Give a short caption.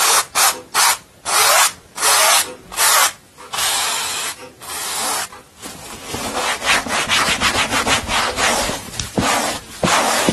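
Dry rubbing strokes against a rough surface, like scrubbing or sanding.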